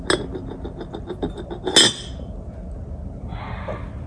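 Paintbrush knocking against a small ceramic paint dish while being loaded: a clink, a quick run of light ringing taps, then one sharp, loud clink about two seconds in.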